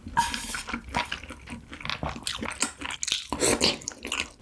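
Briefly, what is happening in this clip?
A person slurping cold buckwheat noodles (naengmyeon) from icy broth and chewing them wetly. Several loud slurps.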